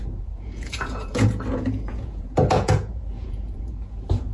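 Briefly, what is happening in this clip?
Raw eggs being cracked one by one into a tall clear beaker: scattered sharp taps and cracks of eggshell.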